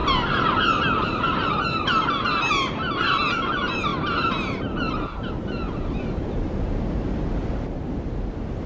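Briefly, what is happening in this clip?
Sea ambience of waves washing with wind.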